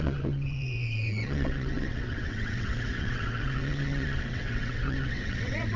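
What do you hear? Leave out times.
A stock Chevrolet Omega's engine revving up and down while its rear tyres squeal in a drift.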